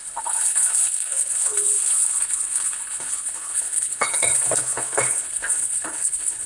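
Diced carrots and onions sizzling in hot oil in a frying pan, with a few knocks near the middle.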